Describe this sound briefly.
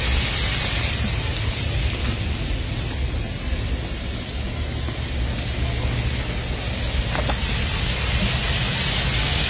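Chicken pieces deep-frying in a pan of hot oil.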